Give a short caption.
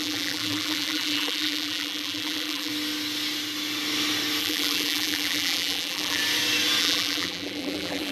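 A 2 HP twin-shaft cardboard shredder running, its electric motor giving a steady hum under the whirr of the turning cutter discs.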